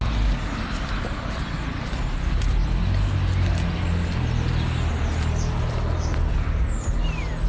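Street ambience: a steady low rumble with a few short bird chirps over it, one a brief falling chirp near the end.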